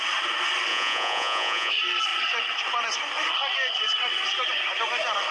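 Indistinct, overlapping voices in compressed broadcast audio, with no single clear speaker.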